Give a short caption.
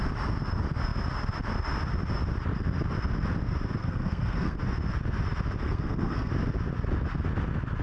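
Honda Legend KB1's 3.5-litre V6 exhaust heard at the muffler while driving, mixed with wind and road noise.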